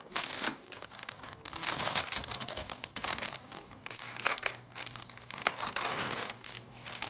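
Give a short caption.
Thin plastic carrier bag and plastic film crinkling and rustling in irregular bursts as sealed takeout food trays are unpacked by hand and the film on a tray is picked at.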